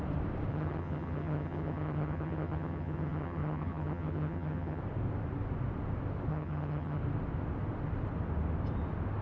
Tehran Province, Tehran, District, بهرام، Iran - Ambience of Tehran at night (looking to north)
23 May 2017, 22:03